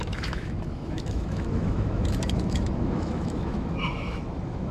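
A steady low rumble of wind and surf buffeting the microphone, swelling a little midway. Over it come scattered rustles and clicks of hands working the buckle and pouch of a shoulder tackle bag, with a short squeak near the end.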